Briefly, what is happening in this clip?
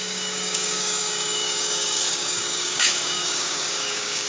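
Hoover WindTunnel Anniversary Edition upright vacuum's 12-amp motor running steadily with a constant whine, its suction going through the on-board hose to the crevice tool.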